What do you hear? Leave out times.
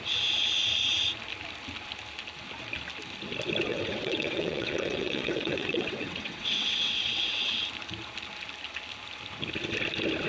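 Scuba diver breathing through a regulator underwater: a short hiss of the demand valve on each inhale.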